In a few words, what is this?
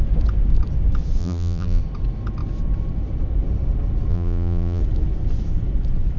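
car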